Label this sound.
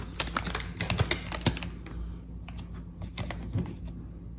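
card pack wrapper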